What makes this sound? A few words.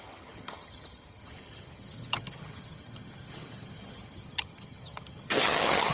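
gunshot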